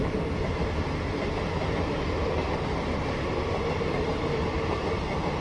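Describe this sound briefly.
A long Indian Railways express train of passenger coaches passing close by, its wheels and coaches making a steady, loud rattle without a break.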